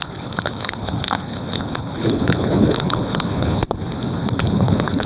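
Hailstones striking nearby hard surfaces in a hailstorm: scattered sharp ticks and knocks, a few a second at irregular intervals, over a steady hiss of heavy rain.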